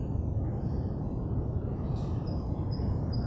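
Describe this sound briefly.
Outdoor field ambience.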